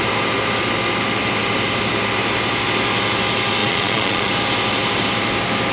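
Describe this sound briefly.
Parked Boeing 737 airliner's auxiliary power unit running: a steady turbine whine with several high tones over an even rush.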